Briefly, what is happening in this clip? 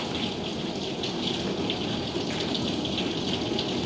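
Heavy thunderstorm rain falling steadily: an even hiss of downpour, with many individual drops ticking.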